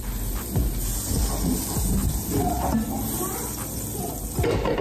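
Pancakes sizzling on a hot flat griddle while hot liquid is poured onto it from a small saucepan, with a steady hiss.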